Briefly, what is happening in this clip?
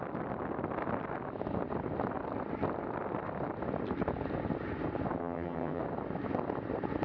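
Steady rush of wind over a bicycle-mounted action camera's microphone at about 35 km/h, mixed with tyre and road noise from the asphalt, with a few faint ticks from bumps.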